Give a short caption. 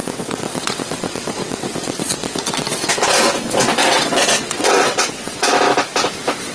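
Close handling noise.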